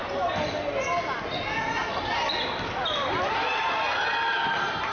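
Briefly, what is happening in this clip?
A basketball game on a hardwood gym floor: the ball bounces in repeated knocks while voices from players and crowd call out, carrying in the large hall.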